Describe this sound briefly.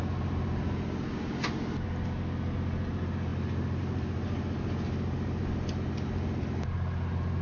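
Fishing boat's engine running with a steady low hum.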